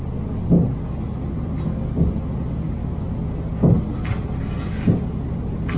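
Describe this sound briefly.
A cat jumping and pawing at a closed door with a lever handle, trying to open it: several soft thumps spread through.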